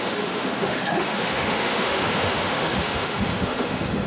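Rush of waves and sea spray around a sailing yacht under way, with wind buffeting the microphone. A brief sharp sound stands out about a second in.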